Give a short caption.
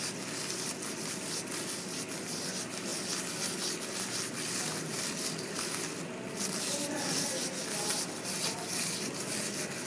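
Plastic shopping-bag strip crinkling and rustling steadily as it is pulled from a pile and wound by hand into a ball of plastic-bag yarn.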